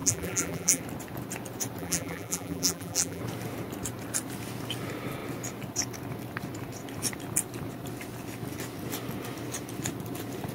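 A cat licking a paste treat from a squeezed tube: faint, quick wet tongue clicks, a few a second at an uneven pace.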